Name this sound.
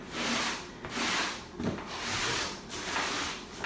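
sponge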